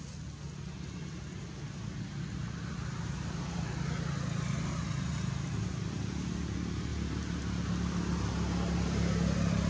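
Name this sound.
vehicle engine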